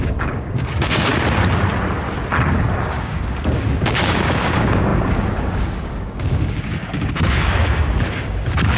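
Battle sounds of explosions and gunfire: a continuous low rumble broken by a string of sudden loud blasts, one every second or two.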